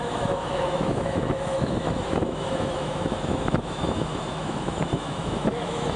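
Steady, loud mechanical rumble of trains standing in the station, with a faint steady hum over it.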